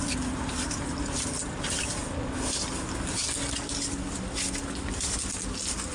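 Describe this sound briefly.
Irregular light crunching and rustling, typical of footsteps through dry grass and weeds, over a steady low rumble.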